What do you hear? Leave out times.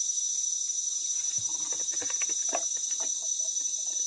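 Steady high-pitched insect chorus.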